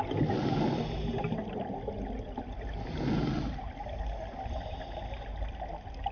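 Underwater noise picked up by a diver's camera: a steady low rumble, with two swells of bubbles from the diver's exhaled breath about three seconds apart.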